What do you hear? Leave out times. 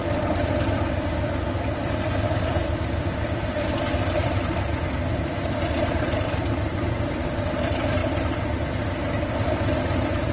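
An engine idling steadily throughout, with a few faint knocks now and then.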